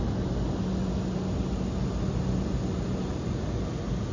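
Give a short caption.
Cabin noise of a Cessna 208 Caravan single-engine turboprop in flight: a loud, steady engine and propeller drone with a thin high whine over it.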